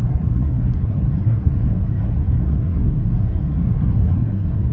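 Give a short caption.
Steady low rumble of jet engines and airflow heard inside the cabin of an Airbus A350-1000 with Rolls-Royce Trent XWB engines, on approach to land. Faint steady tones ride above the rumble.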